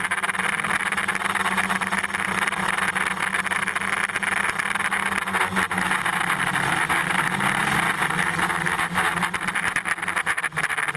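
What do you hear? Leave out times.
Drone's electric motors and propellers whirring steadily, recorded by the camera it carries, with a low hum whose pitch wavers slightly as the craft manoeuvres over a hiss of rushing air.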